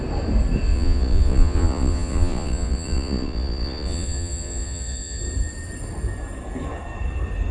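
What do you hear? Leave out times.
Freight cars rolling past on a curve.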